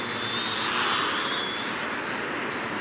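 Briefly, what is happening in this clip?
Tarot T810 hexacopter in flight, its six 320 kV motors and 15-inch carbon-fibre propellers giving a steady buzzing drone with a high whine.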